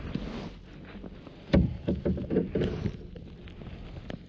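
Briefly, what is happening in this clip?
Kayak paddling: paddle strokes swishing in lake water, with wind on the microphone.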